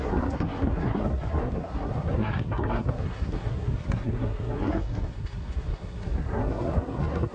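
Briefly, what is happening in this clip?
Wind buffeting the microphone on a mountain bike riding fast down a dirt trail, with steady tyre rumble and frequent knocks and rattles from the bike over bumps.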